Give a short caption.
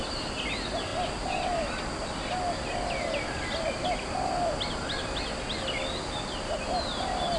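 Birds calling.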